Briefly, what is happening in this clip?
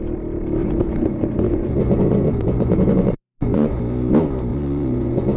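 1986 MStar (Maico) 500 two-stroke single-cylinder dirt bike engine under way, its pitch climbing and falling again and again as the rider accelerates and shifts through the gears.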